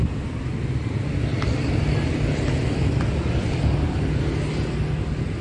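Steady low outdoor rumble of road traffic and wind on the microphone, with a single sharp knock just after the start.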